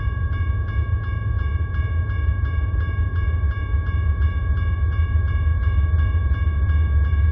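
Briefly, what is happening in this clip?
An approaching CSX freight locomotive's horn sounds a short blast.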